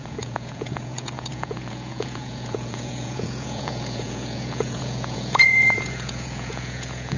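Mountain bike rolling over rough trail, with a steady hum and a constant patter of small clicks and rattles. About five seconds in there is one sharp metallic ding that rings briefly.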